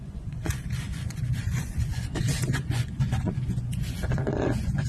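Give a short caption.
Metal cosmetic spatula scraping and smoothing brow-pencil pigment across paper in short, repeated strokes. Later comes a pen writing on the paper.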